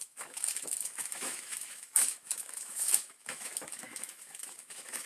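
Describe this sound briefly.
Toy packaging crinkling and rustling as it is unwrapped and handled, in irregular bursts of rustles and small clicks.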